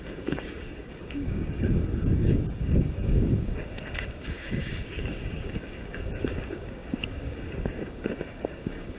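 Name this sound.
footsteps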